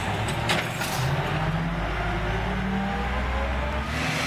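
Automated side-loading garbage truck's diesel engine pulling away from a stop, its pitch rising under load. A short knock comes about a second in, and a hiss starts near the end.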